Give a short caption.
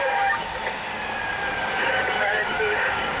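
Fireground commotion: voices over fire apparatus.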